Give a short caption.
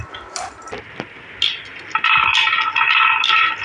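Glass marbles rolling down a wooden marble-run slope with wavy grooves and knocking into plastic chutes.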